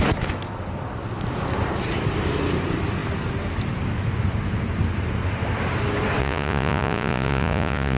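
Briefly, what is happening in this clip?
A steady, low motor hum that grows slowly louder.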